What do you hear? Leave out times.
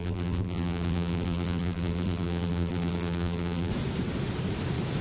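Storm surf breaking and washing up a sloped concrete seawall. Strong wind buffets the microphone throughout.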